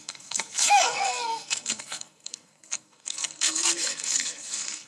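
A toddler's short, high squeal that falls in pitch about a second in, among a few light clicks. From a little past three seconds, a plastic toy shovel and small hands scrape and scoop in dry sand.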